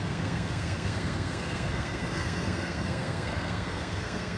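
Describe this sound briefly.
Double-stack intermodal container train's well cars rolling past, wheels rumbling and clacking on the rails.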